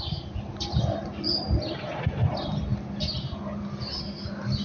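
Small birds chirping over and over in short, high calls, with a faint low steady hum underneath that grows a little stronger near the end.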